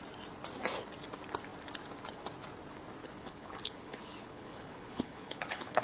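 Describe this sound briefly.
Close-miked biting and chewing of chocolate-coated ice cream bars: sharp cracks of the hard chocolate shell breaking.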